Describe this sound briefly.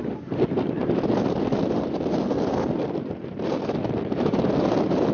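Wind blowing across the camera microphone: a steady, gusting rush.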